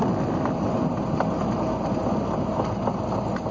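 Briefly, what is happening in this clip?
Inside a Cessna 172SP's cabin on the runway: a loud rushing noise of airflow and rolling.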